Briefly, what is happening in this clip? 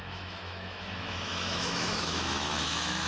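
KTM 525 single-cylinder four-stroke dirt bike engine approaching, growing louder.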